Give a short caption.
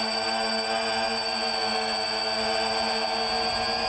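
Quadcopter's electric motors and propellers whining steadily in flight, several steady tones holding their pitch, heard from a camera mounted on the frame.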